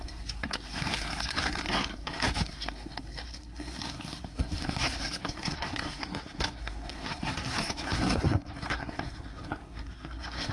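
Rummaging through papers and loose items inside a vehicle: irregular rustling and crinkling with many small clicks and knocks, and a louder clatter about eight seconds in.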